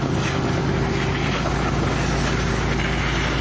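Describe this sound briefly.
High-pressure water-jetting rig used to blast away concrete, running steadily: a loud, even hiss over the pump engine's drone.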